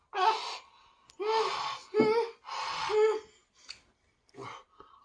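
A person gasping and huffing hard through an open mouth, four loud breathy gasps with a voiced edge, then a fainter one near the end: a reaction to the burn of a very hot sauce on the tongue.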